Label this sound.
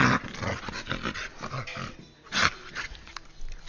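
dog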